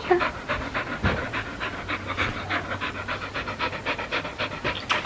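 A labradoodle panting with its mouth open, in quick, even breaths held close to the microphone.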